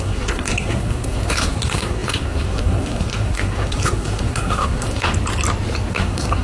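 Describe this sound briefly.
Biting and chewing a Bburinkle-seasoned fried chicken drumstick: scattered crunches and mouth clicks over a steady low hum.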